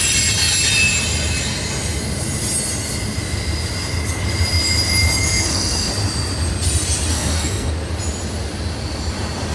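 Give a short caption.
Double-stack intermodal freight train rolling past on curved track, its wheels squealing in several high-pitched, shifting tones over the low rumble of the passing cars.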